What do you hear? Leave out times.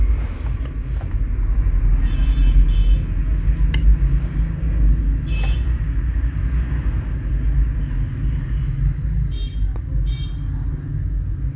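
A steady low rumble of background noise, with a few faint short sounds over it.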